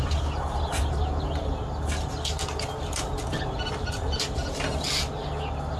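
Pencil tapping and scratching on a sheet of hardboard while the board is handled, giving scattered light clicks and a short scratch about five seconds in, over a steady low rumble.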